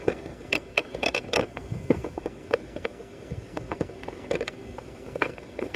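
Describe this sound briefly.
Irregular clicks, ticks and snaps of hard plastic as a flat blade pries a small round control motor out of a refrigerator's plastic control housing.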